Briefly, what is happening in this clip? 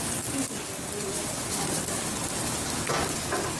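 Steady sizzling hiss from a steak on the hot grates of a gas grill.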